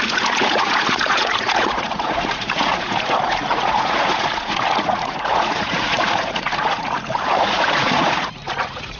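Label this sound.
water splashing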